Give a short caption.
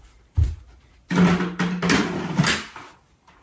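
Scattered knocks and rustles of handling.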